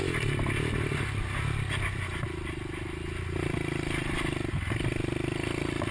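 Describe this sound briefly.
Kawasaki KLX110 pit bike's small four-stroke single-cylinder engine running under load on a dirt trail, its pitch rising and falling over and over as the throttle is worked. Frequent knocks and clatter run through it.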